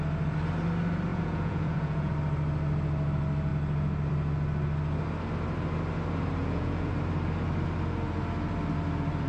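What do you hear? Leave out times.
Hough H80B wheel loader's engine running while the loader drives along, its pitch rising and falling several times as the throttle changes.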